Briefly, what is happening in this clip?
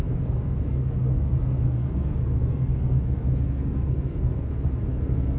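Car driving on the road: a steady low rumble of engine and road noise, with an engine hum that swells and fades several times.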